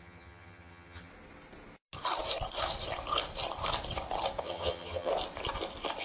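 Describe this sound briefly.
Close-up crunching and chewing of a crunchy fried snack mix of beans, corn, peas, peanuts and cracker sticks.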